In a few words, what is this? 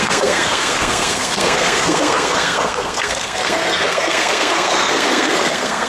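kayak paddle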